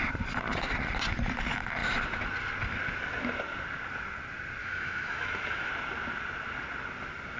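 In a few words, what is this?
handling noise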